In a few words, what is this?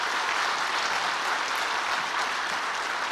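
applause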